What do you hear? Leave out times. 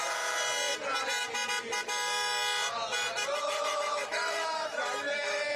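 A man's voice chanting through a megaphone, harsh and distorted, in long held notes that rise and fall in pitch.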